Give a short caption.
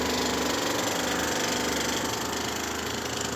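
Electric demolition hammer breaking concrete, running steadily and loud.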